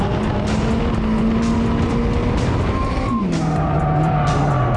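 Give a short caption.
Turbocharged drift car's engine revving up and down repeatedly through a drift run, heard from inside the cabin, with tyres squealing and skidding.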